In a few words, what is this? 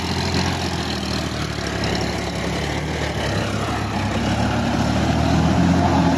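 tractor engine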